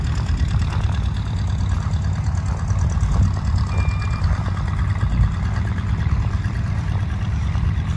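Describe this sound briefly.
A vehicle engine running with a low rumble while a backup alarm beeps on and off in short runs.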